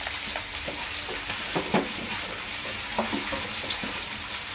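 Sliced meatballs, shallots and garlic sizzling in hot oil in a wok, with a spatula scraping and knocking against the pan a few times as they are stir-fried.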